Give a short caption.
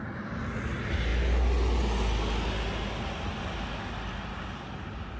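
Road traffic noise from a passing car.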